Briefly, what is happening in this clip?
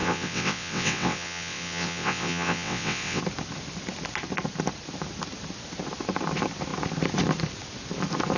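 Dwarf hamster chewing and gnawing a shelled peanut close to the microphone.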